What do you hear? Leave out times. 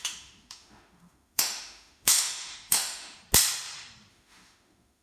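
Hammer striking metal on a concrete floor.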